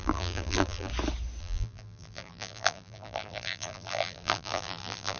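Packaging of a boxed perfume being handled: faint scattered taps, rustles and crinkles of the box and its wrapping.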